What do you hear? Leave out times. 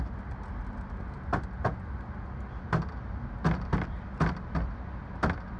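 Small ice pellets from freezing rain ticking irregularly on an ice-crusted window ledge.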